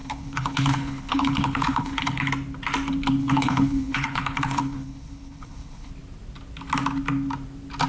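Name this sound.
keyboard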